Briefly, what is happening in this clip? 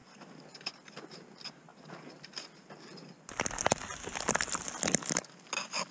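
Climber's crampons and ice axes biting into hard snow: scattered crunching kicks, clicks and scrapes.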